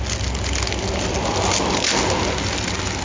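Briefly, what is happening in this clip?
Thin clear plastic packaging crinkling and crackling as it is handled and pulled open by hand to free a toy, in a dense irregular patter of small crackles.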